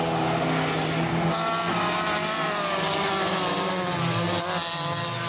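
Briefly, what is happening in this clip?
Several front-wheel-drive compact race cars running hard on a dirt oval, their engine notes overlapping and rising and falling as they accelerate and lift through the turns.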